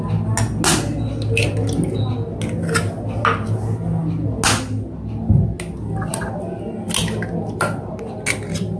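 Eggshells being tapped and cracked open over a bowl as two raw eggs go in: a series of sharp, separate clicks and cracks.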